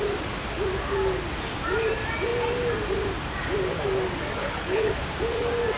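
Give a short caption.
A pigeon cooing.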